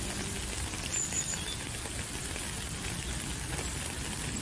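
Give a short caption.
Rain falling on a puddle and wet ground: a steady patter with scattered individual drop clicks.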